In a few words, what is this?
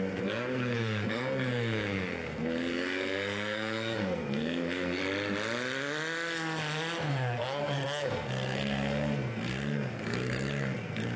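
car engine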